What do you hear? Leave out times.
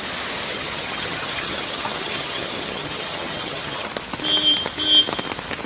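Steady hiss of rain on a wet road with slow-moving traffic.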